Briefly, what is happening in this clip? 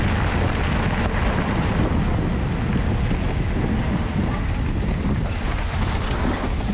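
Wind buffeting the microphone of a camera riding on a moving bicycle, over the rumble and rattle of its tyres on gravel and a leaf-covered dirt trail.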